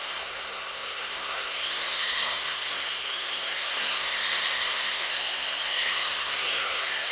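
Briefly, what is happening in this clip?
Brushless electric motor of an RC truck running on a 2S LiPo, whining and rising and falling in pitch with the throttle.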